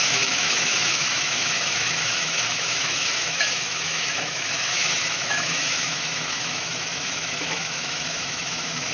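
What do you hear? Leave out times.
Chopped tomatoes and onions sizzling in hot oil in an aluminium pot, with a spoon stirring them and now and then tapping or scraping the pot. The sizzle slowly dies down.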